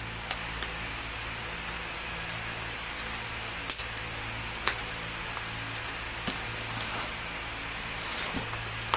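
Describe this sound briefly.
A cardboard courier box being handled and turned over.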